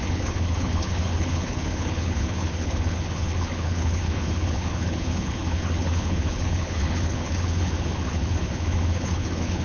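Steady low hum with a faint hiss, unchanging throughout: background noise under the voiceover recording.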